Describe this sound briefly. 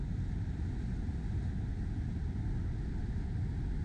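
Whitewater rushing over a dam spillway and down rocky cascades: a loud, steady rush weighted toward the lows.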